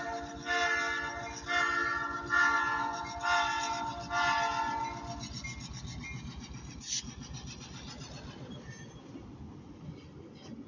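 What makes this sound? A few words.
locomotive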